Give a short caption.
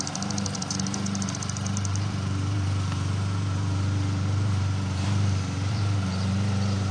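A chorus of 17-year periodical cicadas drones steadily at one high pitch.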